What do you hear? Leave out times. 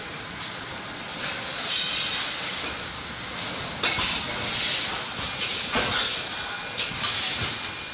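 HM 4000S servo cross-web labeller and its packaging line running.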